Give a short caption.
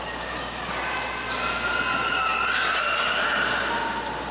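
A siren.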